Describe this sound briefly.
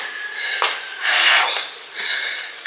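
A person breathing hard from the exertion of burpees.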